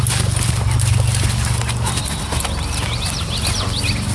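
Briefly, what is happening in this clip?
Hoofbeats of a Rocky Mountain Horse gelding moving steadily across pasture grass under a rider, heard as scattered sharp clicks.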